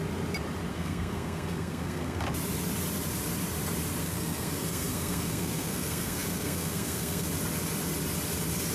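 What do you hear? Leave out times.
Commercial kitchen noise.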